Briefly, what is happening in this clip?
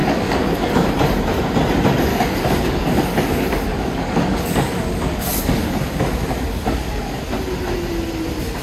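New York City subway train running through the station, its wheels clicking over the rail joints.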